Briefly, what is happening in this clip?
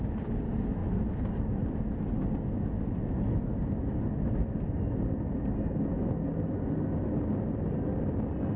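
Airbus A321 cabin noise while the airliner rolls along the runway after landing: a loud, steady rumble of engines and wheels heard from inside the cabin.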